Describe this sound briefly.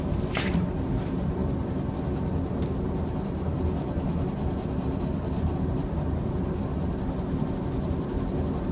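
Graphite pencil shading on paper: a faint, continuous scratching of hatching strokes.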